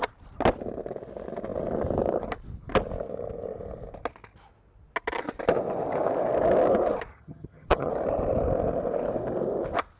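Skateboard wheels rolling over rough concrete paving in several runs, with about six sharp clacks of the board's tail and wheels hitting the ground.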